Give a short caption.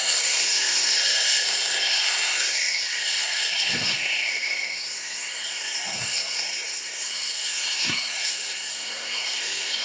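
Rotary polisher with a wool pad, set between 1,800 and 2,200 rpm, running steadily as it works polishing compound over car paint.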